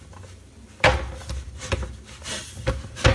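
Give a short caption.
Plastic toilet seat being handled on its hinges.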